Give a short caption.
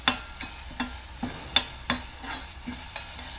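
A ladle stirring thick tomato-onion masala in a non-stick pot, with irregular scrapes and taps against the pot over a faint sizzle. The masala has been simmered about five minutes under a lid.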